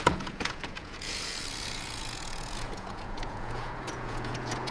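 Trials bike tyres knocking on a wooden-board ledge top: a thump as the bike lands on the ledge after a bunny hop, then a run of quick knocks about three seconds in as the front wheel is hopped repeatedly along the boards (nose dribbling).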